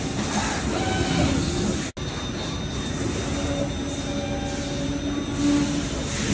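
A 280-ton JSW J280AD all-electric injection molding machine and the shop machinery around it running: a steady mechanical din with faint whining tones that come and go. The sound cuts out for an instant about one and a half seconds in.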